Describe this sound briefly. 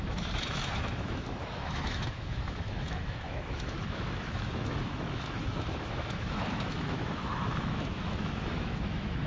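Enduro motorcycle ridden through a special stage, heard from a rider-mounted camera: the engine running continuously under load, with wind buffeting the microphone and frequent short knocks and clatters.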